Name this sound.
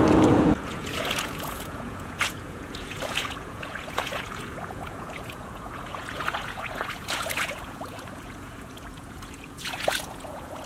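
footsteps in water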